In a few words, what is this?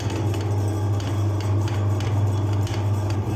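meat grinder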